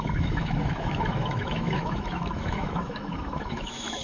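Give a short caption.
Scuba diver breathing through a regulator.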